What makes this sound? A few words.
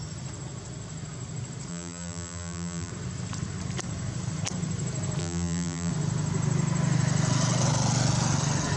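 vehicle engine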